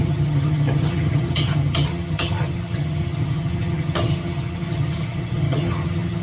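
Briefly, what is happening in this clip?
A steady low mechanical hum from a running kitchen appliance, with a few scattered light clicks and taps.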